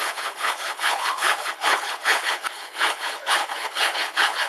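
Coping saw cutting through a small piece of plywood, a steady back-and-forth rasp of about four strokes a second.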